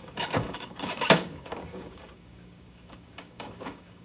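Plastic clicks and knocks as the lid of a Riccar Pizzazz canister vacuum is unlatched and lifted open, the sharpest knock about a second in, then a few lighter ticks near the end.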